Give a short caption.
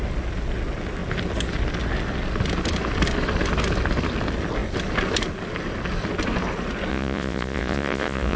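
Mountain bike riding fast down a dirt woodland singletrack: wind rushing over the microphone and tyres rolling over dirt and dry leaves, with frequent sharp clicks and knocks as the bike rattles over bumps.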